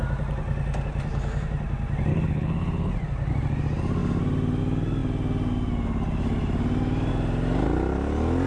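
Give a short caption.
Suzuki V-Strom 1000's V-twin engine running under way.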